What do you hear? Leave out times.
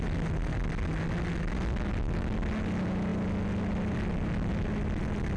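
DJI Flame Wheel F450 quadcopter's stock motors and propellers buzzing steadily in flight, heard up close through the onboard camera.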